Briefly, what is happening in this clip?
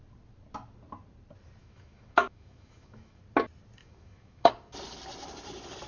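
Five sharp clinks and knocks from handling glass canning jars.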